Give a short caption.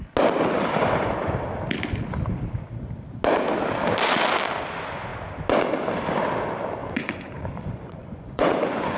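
Rip Snorter consumer fireworks cake firing shot after shot.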